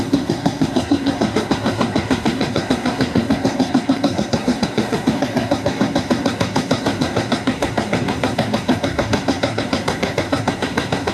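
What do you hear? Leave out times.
Hydraulic rock breaker on a Volvo excavator hammering rock in rapid, even blows, over the excavator's running engine.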